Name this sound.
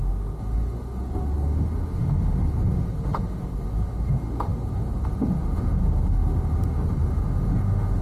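car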